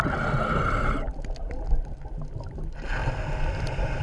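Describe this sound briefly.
Scuba diver breathing through a regulator underwater.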